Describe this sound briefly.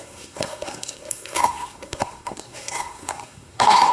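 Glossy slime being pulled and stretched by hand: a steady run of small sticky crackles and squelches, with a few louder pops.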